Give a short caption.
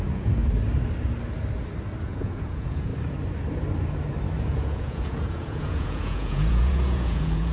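City street traffic: cars driving past.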